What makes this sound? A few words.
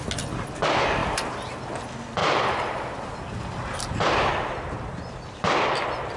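gunshots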